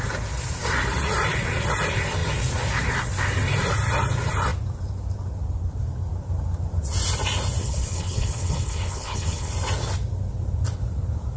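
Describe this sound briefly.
Garden hose spray nozzle hissing as it sprays water over a yurt window being washed.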